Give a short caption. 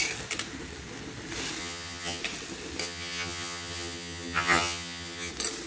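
Metal spoon stirring and scraping vegetables in a clay pot, over a faint sizzle of frying. Scattered scrapes and clicks.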